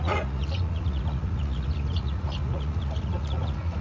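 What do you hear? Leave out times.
A flock of young chickens peeping and chirping.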